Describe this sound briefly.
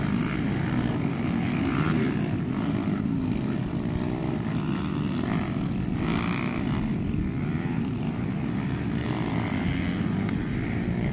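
Several cubcross racing motorcycles running on a dirt track, their engines overlapping in a steady, continuous drone.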